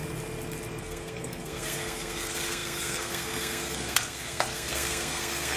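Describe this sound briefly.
Food sizzling as it sautés in hot oil in a pan.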